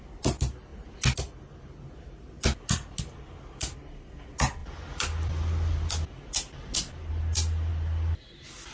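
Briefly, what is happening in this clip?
Small magnet balls clicking sharply against one another at irregular intervals as they are handled, snapped together and stacked.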